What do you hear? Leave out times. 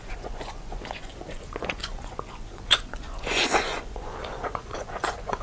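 Close-miked eating: biting into and chewing curried lobster meat, with many small wet clicks and scattered crunches.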